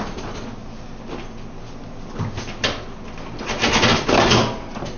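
Dirt-bike rear subframe and silencer being wrenched and wiggled free by hand: a few scraping, creaking rubs of metal against metal and rubber, the loudest and longest near the end. The powder-coated subframe is a tight fit.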